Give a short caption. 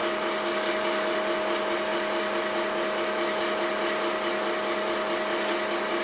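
Steady electrical hum: a constant mid-pitched tone over a low hiss.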